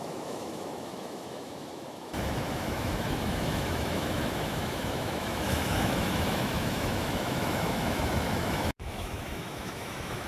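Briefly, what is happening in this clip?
Sea surf washing over a rocky shore, a steady rush with wind buffeting the microphone.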